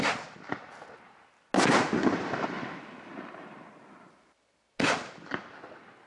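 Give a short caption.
Reloadable 60-gram consumer artillery shells fired one after another, about six in all.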